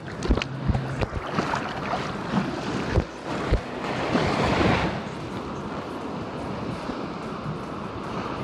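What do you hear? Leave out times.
Gulf surf washing in and out on the beach, swelling and fading, with wind buffeting the phone's microphone.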